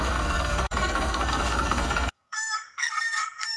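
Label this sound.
engine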